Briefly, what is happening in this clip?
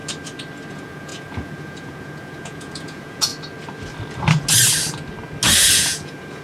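Corded electric screwdriver running in short bursts, backing out small screws inside a wireless mouse.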